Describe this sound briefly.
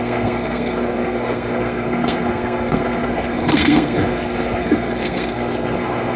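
Steady hum of a small water pump with running water.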